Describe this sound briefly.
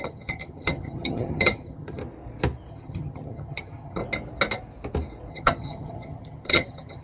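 Irregular sharp metallic clinks and taps of a hand tool working on the lower ball-joint nut under a minivan's front steering knuckle.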